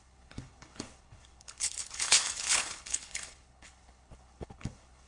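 Trading cards and their packaging being handled: rustling and crinkling with a few light clicks, loudest about two to two and a half seconds in.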